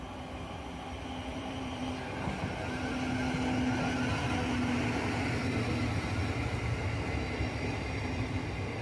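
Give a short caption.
South Western Railway Class 707 electric multiple unit moving along the platform.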